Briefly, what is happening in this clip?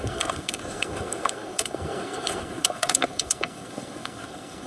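A folded aluminium pie-plate leech trap crinkling and clicking as it is handled and pinched along its crimped edges.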